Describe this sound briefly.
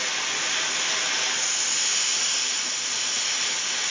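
Oxy-fuel cutting torch cutting 16-gauge sheet steel.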